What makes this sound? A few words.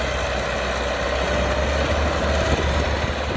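excavator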